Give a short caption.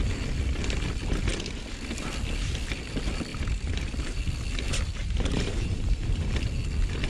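Riding noise from a 2020 Rocky Mountain Slayer full-suspension mountain bike coming down a dirt singletrack: a steady rumble of wind and tyres on the ground, with frequent clicks and rattles from the bike over bumps.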